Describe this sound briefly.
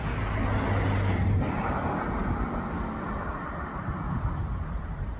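Tail end of a freight train rolling away on the rails.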